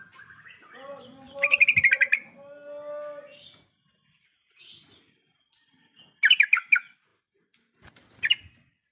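Yellow-vented bulbul calling: short bursts of rapid bubbly notes, loudest about one and a half seconds in and again about six seconds in, with softer chattering and falling notes between.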